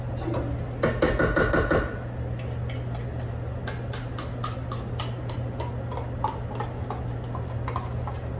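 Metal kitchen utensil against a tin can: a quick run of about eight ringing metallic taps about half a second in, then scattered lighter clicks and scrapes as the can is emptied. A low steady hum stops about one and a half seconds in.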